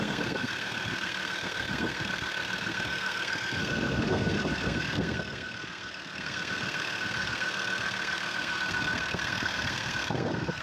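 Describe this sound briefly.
Ford Ranger PX 3.2 L five-cylinder turbodiesel engine idling steadily, with a steady high-pitched whine.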